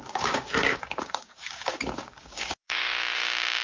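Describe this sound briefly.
Slime being stretched and squeezed with scattered soft crackles and pops.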